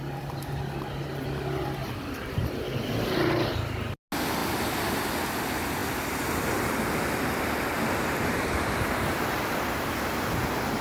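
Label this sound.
traffic and surf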